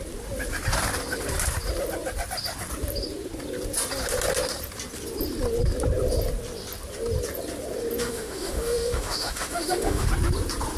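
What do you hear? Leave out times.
A flock of Trakya Makaracı pigeons cooing steadily, with a few short bursts of wing flapping.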